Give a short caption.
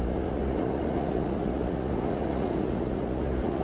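Alstom-built R160 subway train accelerating out of an underground station.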